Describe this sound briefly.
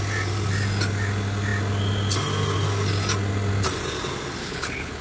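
Sewing machine clutch motor running, a steady electric motor hum with light mechanical running noise and occasional short scrapes or rattles.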